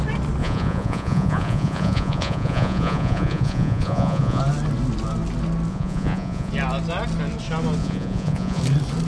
Rosenthaler Platz, Kiosk - by Deddy
i'm passing this place quite often on my way from and to L. there are some of these cheap food booths left hand, one of them, called By Deddy, always has a speaker on the counter, and almost always plays Johnny Cash. here's one of Cashs biggest fans, and his songs, the voice of people passing by and the street car's noise has become my soundtrack of this place.
sent at 17.02.2008 18:06